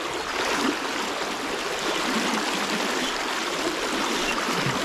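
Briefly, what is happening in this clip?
Fast-flowing river water rushing steadily over a shallow, rippled run.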